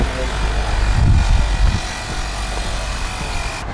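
Steady low hum inside the cabin of a stationary car, with a faint thin steady tone that cuts off just before the end.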